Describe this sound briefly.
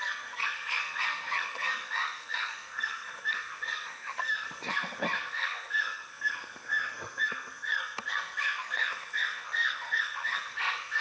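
Woolly monkeys calling without pause.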